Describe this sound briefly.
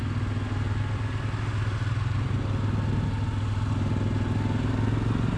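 ATV engine running at a steady speed while riding, picked up from a camera mounted on the quad; it holds an even pitch with no revving.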